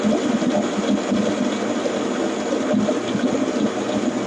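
Two fidget spinners spinning down on a tabletop, a faint low whir with a fluttering, throbbing quality.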